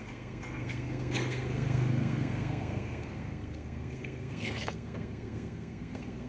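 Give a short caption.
Chopsticks clicking lightly a few times against a ceramic plate and bowl while bean sprouts are added to a bowl of pho.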